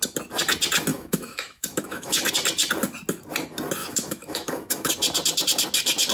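Rapid, irregular scratching and scraping of an arm and hand working inside a plastic fuel tank, shifting the fuel pickup hose around the tank floor. There is a brief pause about one and a half seconds in.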